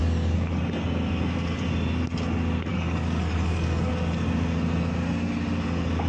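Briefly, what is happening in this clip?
Tata Hitachi excavator's diesel engine running steadily as the boom and arm dig, heard from the operator's cab.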